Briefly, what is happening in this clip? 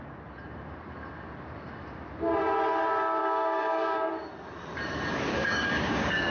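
Norfolk Southern freight locomotive's multi-note air horn sounding five blasts as the train approaches.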